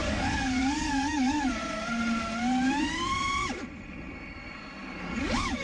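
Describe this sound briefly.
Brushless motors and propellers of an FPV freestyle quadcopter whining, their pitch rising and falling constantly with the throttle.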